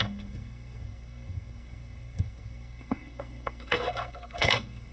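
Fly-tying tools and materials being handled at the bench: a short clatter at the start, a few light clicks, then two sharp clatters about three and a half seconds in, over a faint steady hum.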